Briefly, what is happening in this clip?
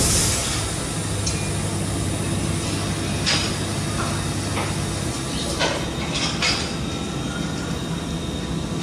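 BYD electric garbage truck's machinery humming steadily, with metal clanks and knocks.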